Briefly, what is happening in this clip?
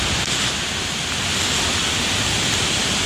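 Heavy rain falling steadily, an even hiss with no break.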